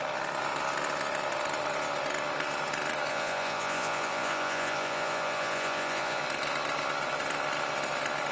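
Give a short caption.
A large engine running steadily at a constant speed, with an even, unchanging drone.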